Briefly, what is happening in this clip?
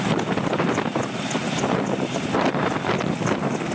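RAF AW101 Merlin helicopter running on the ground with its rotors turning: a loud, steady rush of rotor and engine noise, with wind buffeting the microphone.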